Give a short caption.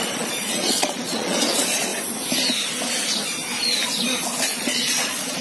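Hand mixing spice-coated raw mango pieces in a steel bowl, a soft steady rustle with an occasional click against the bowl. Faint bird chirps.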